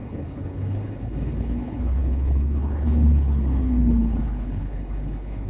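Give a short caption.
Iveco articulated city bus passing close by.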